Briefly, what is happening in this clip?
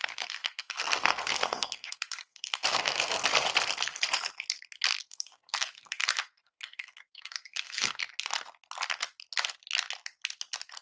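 Thin plastic candy wrapper crinkling and crackling as it is handled, with snips and short clicks as scissors cut the bag open.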